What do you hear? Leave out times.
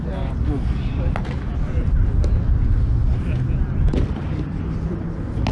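Baseballs popping into leather gloves.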